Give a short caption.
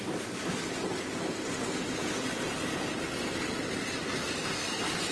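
Freight cars of a mixed manifest train rolling past close by: a loud, steady rumble of steel wheels on the rails.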